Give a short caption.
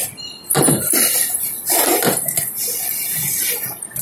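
Scattered sharp knocks and light rattling taps.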